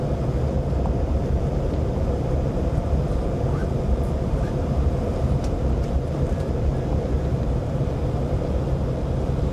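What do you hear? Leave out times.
Steady cabin noise of a jet airliner descending on its landing approach: engine and airflow rumble heard from inside the cabin, with a low hum.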